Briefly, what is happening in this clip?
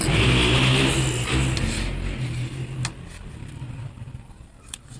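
A motor vehicle's engine: a low rumble.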